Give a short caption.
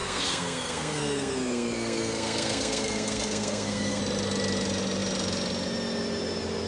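Nissan 370Z's 3.7-litre V6 through an Armytrix cat-back exhaust, on a chassis dyno.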